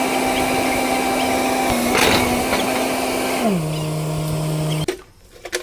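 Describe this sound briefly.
Kobelco SK210LC excavator's diesel engine running with a steady hydraulic whine as the boom and bucket are worked.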